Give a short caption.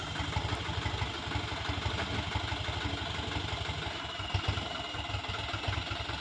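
Diesel engine of a loaded Toyota Dyna 130HT dump truck running at low revs as the truck creeps forward, a steady low throb.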